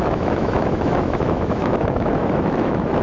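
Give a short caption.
Steady wind rushing over the microphone of a camera riding on a moving electric scooter. There is no engine note, only an even roar.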